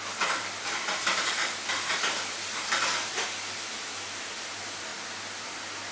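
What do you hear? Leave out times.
Chef's knife chopping vegetables on a plastic cutting board.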